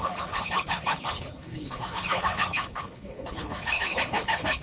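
Domestic geese honking in three runs of quick, repeated calls.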